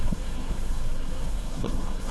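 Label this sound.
computer keyboard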